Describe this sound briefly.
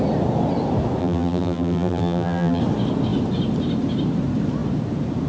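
Small birds chirping in quick short series, over a steady low hum.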